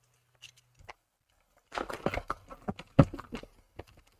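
Small clicks and rustles of hands handling small model parts and tools. A quick cluster of clicks begins about two seconds in, with the sharpest click a little after three seconds.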